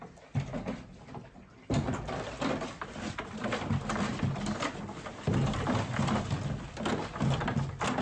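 Water sloshing and splashing in a plastic bucket as a yearling Percheron filly plays in it with her muzzle, starting suddenly about one and a half seconds in and going on in irregular splashes.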